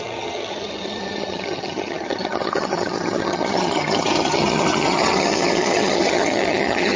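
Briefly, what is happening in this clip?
ProBoat Voracity-E electric RC speedboat running across the water. The whine of its brushless motor and the hiss of its wake fade as it heads away.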